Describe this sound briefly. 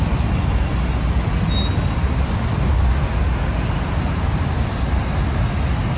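Steady city traffic noise, a low rumble of cars and buses.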